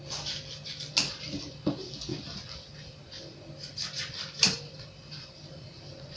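Kitchen scissors snipping: a few sharp clicks and soft rustling as bread is cut into cubes and a plastic sachet is cut open, over a faint steady hum.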